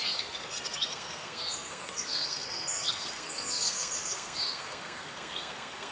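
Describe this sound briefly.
Small rocky mountain stream running, a steady rush of water, with birds calling again and again over it in short high chirps and quick trills.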